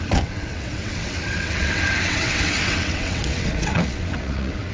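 Car noise at an outdoor car lot: a low steady rumble, with a wash of noise that swells and fades in the middle as a vehicle goes by. There is a sharp knock just after the start and a click about four seconds in, as a hand takes hold of a car's rear door handle.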